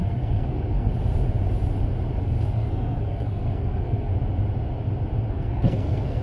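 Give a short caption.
Steady low rumble of a car's engine and tyres heard inside the cabin while driving slowly over snow.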